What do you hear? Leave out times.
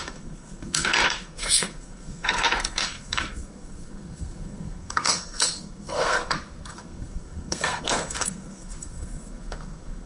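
Small plastic and metal miniature pieces being handled and set down on a wooden table: irregular light clicks, clinks and short rattles.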